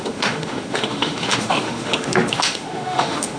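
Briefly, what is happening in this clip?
Two people chewing and biting into cauliflower-stuffed parathas dipped in curd: a constant run of wet, smacking eating sounds, with a few sharp clicks of a spoon against a bowl.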